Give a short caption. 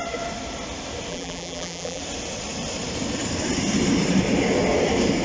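SNCB class 62 diesel locomotive passing close.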